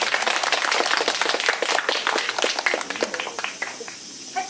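A small group of people applauding. The dense clapping thins out and stops after about three and a half seconds.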